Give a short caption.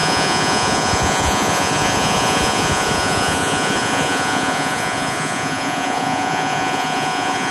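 Tineco iFloor 3 wet-dry floor washer running its self-cleaning cycle: the vacuum motor runs steadily, drawing the cleaning water up through the extractor tube into the dirty-water tank.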